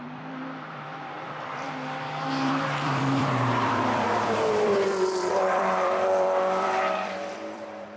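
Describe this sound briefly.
BMW sports car's engine running hard as it passes on a race track: the sound fades in and builds as it approaches, is loudest mid-way, drops in pitch as it goes past.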